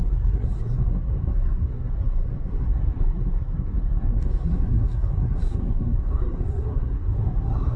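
Steady road and engine noise of a car driving at speed, heard from inside the cabin, with faint snatches of voice over it.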